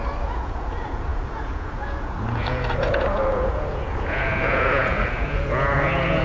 V Drago, Maribor, Slovenia - barking versus bleating
grazing, barking, bleating, coughing, croaking